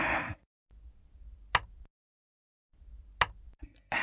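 Two sharp clinks about a second and a half apart as small clay cups and pots are handled on a bamboo table, followed near the end by a brief rush of hissing noise.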